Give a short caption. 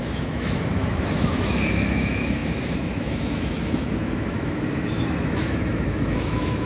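Busy road traffic: motorcycles and heavy trucks running past, a steady mix of engine and tyre noise with a few brief faint high tones.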